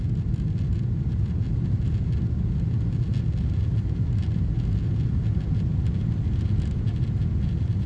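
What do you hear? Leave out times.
Steady low rumble of jet engines and rushing air heard inside an airliner cabin during descent on approach to landing.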